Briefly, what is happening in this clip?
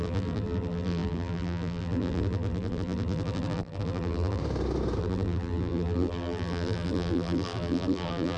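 Dirt bike engine running under way on a rough trail, its pitch rising and falling with the throttle.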